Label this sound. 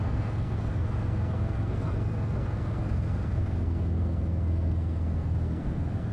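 vehicle interior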